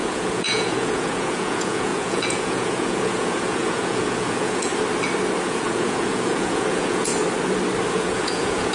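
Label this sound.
spoon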